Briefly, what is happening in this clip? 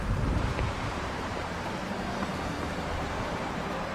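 Steady rush of a small waterfall pouring into a deep rock pool.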